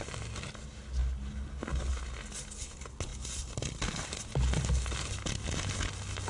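Hard pressed blocks of black iron oxide powder being crushed: irregular crisp cracks and crunches with a few dull thumps, the sharpest snaps coming in the second half.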